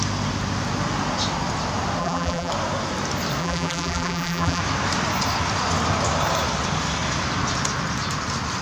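Mak ngaew fruit being peeled and eaten by hand: a few sharp clicks as the rind is cracked and the fruit is chewed, over a steady hiss.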